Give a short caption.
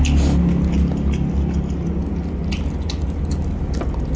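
Close-miked chewing of instant black bean sauce noodles.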